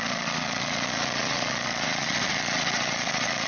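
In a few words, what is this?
generator engine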